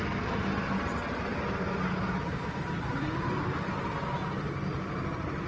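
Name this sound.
mini car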